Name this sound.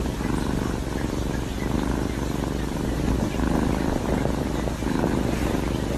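cat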